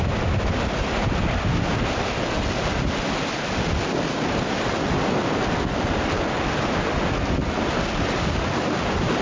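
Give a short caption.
Whitewater rapids rushing and churning steadily around a cataraft riding through them, with wind buffeting the microphone in an uneven low rumble.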